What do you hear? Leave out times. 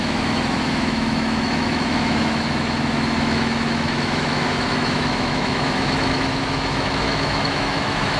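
Heavy diesel truck engines running as several big trucks, among them an FTF recovery truck, drive slowly past.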